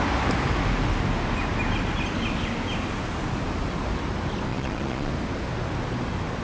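Outdoor city-street background noise, a steady rumble and hiss, with a short run of faint high chirps about two seconds in.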